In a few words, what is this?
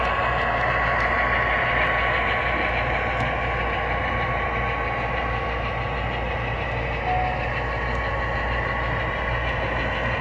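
model locomotive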